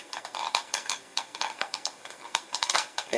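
Small irregular plastic clicks, taps and rustling as a battery is pushed and fitted into the battery compartment of a plastic smoke detector housing.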